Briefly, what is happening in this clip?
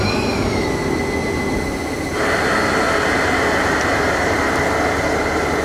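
Mazak CNC lathe running a part program with flood coolant.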